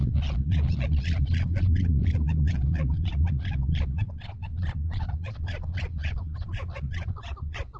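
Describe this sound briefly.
Chukar partridges calling.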